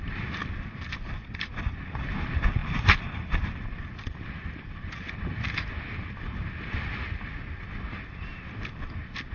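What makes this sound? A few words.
wind noise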